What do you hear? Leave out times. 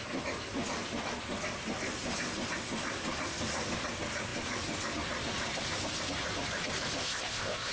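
A steam locomotive working hard as it pulls away, rhythmic exhaust beats over a steady hiss of escaping steam.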